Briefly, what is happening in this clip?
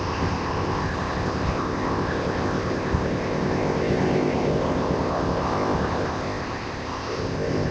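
Small waves breaking and washing up a sandy beach.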